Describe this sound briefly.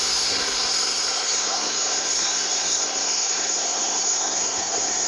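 Jet airliner engines running with a loud, steady, high-pitched whine.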